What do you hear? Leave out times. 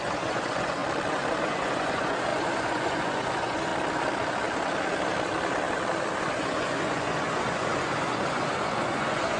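Tractor engine running steadily under a heavy pulling load, heard as an even, rushing noise with little low end.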